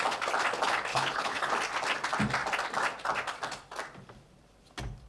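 Audience applauding, dying away after about four seconds, followed by a couple of low thumps near the end.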